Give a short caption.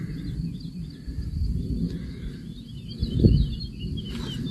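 Small birds chirping and twittering over a low outdoor rumble of wind on the microphone.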